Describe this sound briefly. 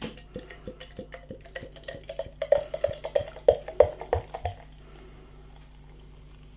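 Copper ale glugging out of a narrow-necked glass bottle into a glass.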